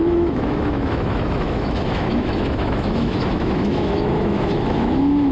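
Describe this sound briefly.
Off-road race car's engine, heard from the bonnet, revving hard as the car drives over dirt tracks; its pitch climbs and drops again and again as it accelerates and backs off, over a constant low rumble from the running gear and wind.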